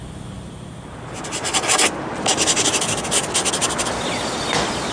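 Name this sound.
pen writing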